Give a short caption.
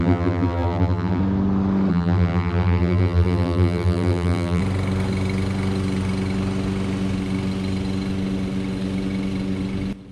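Gas Toro 22-inch Recycler walk-behind mower's Briggs & Stratton single-cylinder engine running steadily at cutting speed.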